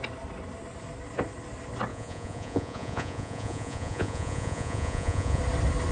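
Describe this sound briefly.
Hammer knocking nails into a wooden frame.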